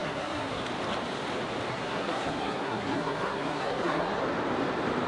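Steady rushing of water churned up by a large Mangusta 110 motor yacht passing close by, with wind noise on the microphone; it swells slightly near the end.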